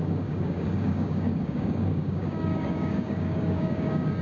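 Passenger train running at speed, heard from aboard: a steady, dense low rumble of wheels on the track and rushing air, with a faint steady whine that comes in about halfway through.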